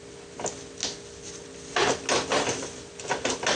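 Scattered light metal clicks and taps from hands fitting a self-tapping bolt into the top of a Snapper rear-engine rider's steel frame, over a faint steady hum.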